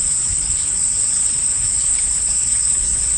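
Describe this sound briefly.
A steady, high-pitched chorus of insects, one unbroken buzzing tone.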